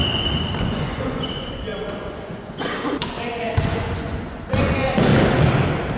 Prague, Czech Republic - Deutsche Gymnasium Praha
German Gymnasium in Prag, Schwarzenberská 1/700, gym hall basketball match. The recording was used in 2001 for a sound installation in a gallery in Linz.
Prague-Prague, Czech Republic, 8 September 2001, 15:12